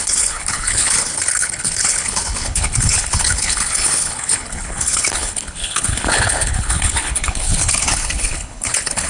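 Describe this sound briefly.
Many short-handled hand hoes scraping and chopping into dry, hard soil, with scattered small clinks and scrapes over a low, uneven rumble.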